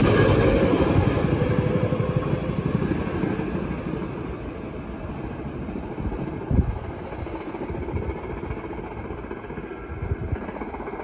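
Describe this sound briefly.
Hankyu 8300 series electric train accelerating away, its Toyo Denki VVVF inverter and traction motors giving a whine that climbs in pitch as several tones, over rhythmic wheel clatter at rail joints.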